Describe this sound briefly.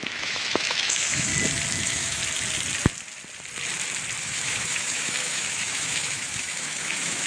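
Heavy rain falling steadily on a cobblestone street, a dense even hiss.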